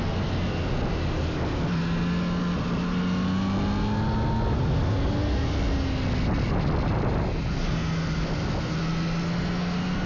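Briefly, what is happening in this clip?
Yamaha MT-09 SP's 890 cc three-cylinder engine running hard, its pitch climbing and dropping back again and again as the bike accelerates, shifts and slows.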